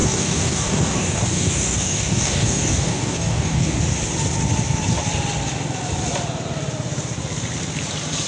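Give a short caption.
Motorcycle engine running while riding along, with wind noise on the microphone.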